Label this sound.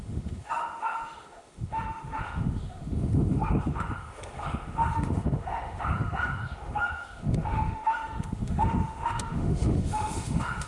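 dog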